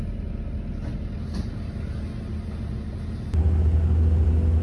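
Regional train running, a steady low rumble heard from inside the carriage. About three and a half seconds in there is a click and the deep rumble suddenly gets louder.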